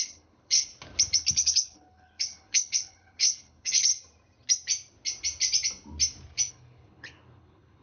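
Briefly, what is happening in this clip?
Caged lovebirds chirping: short, sharp, high calls, some single and some in quick runs of four or five.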